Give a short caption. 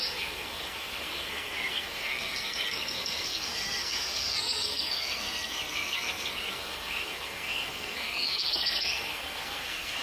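Birdsong.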